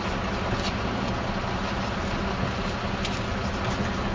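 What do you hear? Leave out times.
A Ganz articulated tram hauling a coupled Combino NF12B tram, rolling slowly on rails.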